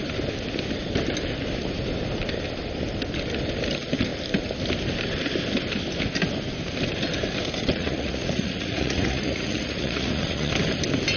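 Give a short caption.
Dog sled gliding over snow: a steady hiss from the runners, with scattered clicks and knocks from the moving sled.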